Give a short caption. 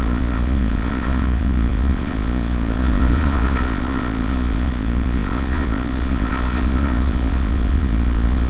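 Passenger ferry's engines running at cruising speed: a loud, steady, deep drone with an even hum above it that does not change through the crossing.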